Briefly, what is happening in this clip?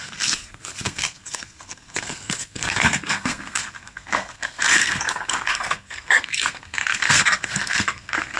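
Cardboard box and clear plastic tray being opened and handled: tearing and scraping of card, crinkling plastic and many sharp clicks.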